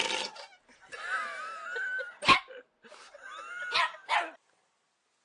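A small white terrier barking and growling in several short bursts, with bending, whining cries between them.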